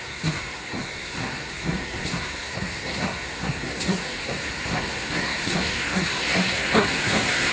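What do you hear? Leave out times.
Steam locomotive, a GWR 4575 class small prairie tank engine, working under steam: a steady run of exhaust chuffs with a rush of steam hiss.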